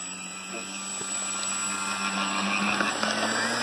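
Electric motor and propeller of an RC Sport Cub model plane running up on a takeoff roll, a steady whine growing louder as the throttle comes up. The prop is a little out of balance, which makes the plane vibrate at high power on its 4-cell battery.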